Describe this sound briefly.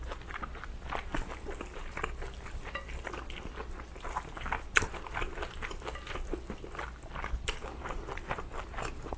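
Close-up eating sounds of a person slurping and chewing thick, chewy Chinese glass noodles.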